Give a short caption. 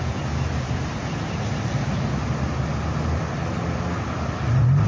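Steady road traffic rumble.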